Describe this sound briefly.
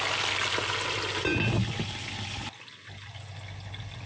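Goat meat sizzling in hot oil in an enamelled cast-iron Dutch oven, with scattered clicks and knocks of a metal spoon against the pot as the meat is stirred.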